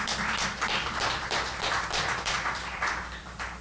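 Light applause from a small audience in a room, with one person's claps standing out at about three a second. The applause fades away by about three seconds in.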